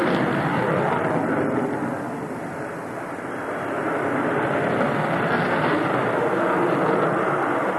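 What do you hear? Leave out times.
Sukhoi Su-27 fighter's twin jet engines, a loud rushing roar from an aircraft in display flight.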